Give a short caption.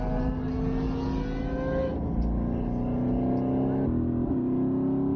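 Car engine accelerating hard.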